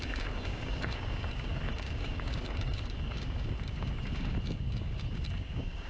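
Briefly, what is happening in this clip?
Wind rushing over the camera microphone of a mountain bike descending a gravel track, with the tyres crunching over loose stones and a dense clatter of small knocks from the bike. A steady high buzz runs underneath.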